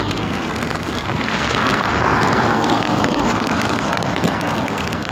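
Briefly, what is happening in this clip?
A car passing close by on a wet winter road.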